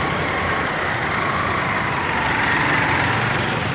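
Street traffic: motor vehicle engines running steadily, a continuous low hum with road noise.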